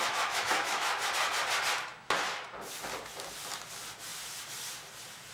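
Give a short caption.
Hand sanding across the bare metal of a Citroen DS trunk lid: quick back-and-forth rubbing strokes, broken by a few short pauses and several sharp knocks. The rubbing is guide sanding over a dent, to show up the ripples and high spots in the panel.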